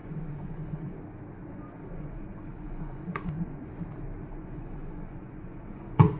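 A steady low hum and hiss of cooking, with a light click about halfway and a single sharp knock near the end, typical of a spoon striking the rim of a metal cooking pan.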